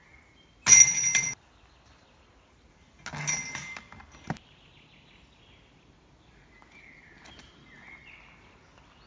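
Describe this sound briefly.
Chains of a disc golf basket jangling as putted discs strike them.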